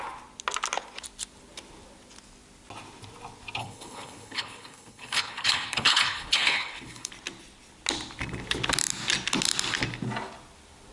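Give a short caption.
Scattered handling clicks and knocks, with one low thump.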